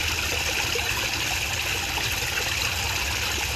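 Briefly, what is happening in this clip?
Small garden waterfall spilling over a rock ledge into a shallow pond: a steady trickle and splash of falling water.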